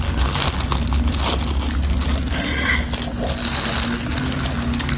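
Small plastic zip-lock bag of diamond-painting drills crinkling faintly as it is handled, with scattered light clicks.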